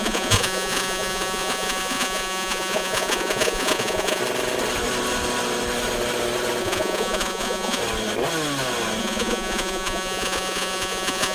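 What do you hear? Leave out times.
Tuned two-stroke Derby Euro 3 moped engine running on a roller dyno while being run in after a rebuild, held at steady revs.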